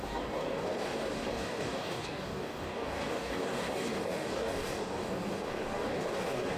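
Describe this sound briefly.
Freight train cars, centerbeam flatcars and covered hoppers, rolling steadily past: a continuous rumble of steel wheels on the rails with a clickety-clack.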